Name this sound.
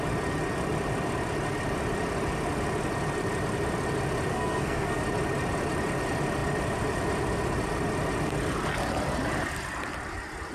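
car engine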